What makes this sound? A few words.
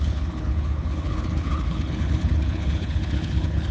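diesel locomotive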